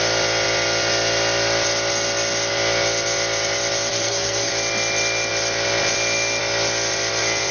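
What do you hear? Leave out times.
Air-driven gravity-feed spray gun hissing as it sprays paint, the hiss cutting in and out repeatedly with the trigger. A steady machine hum runs underneath.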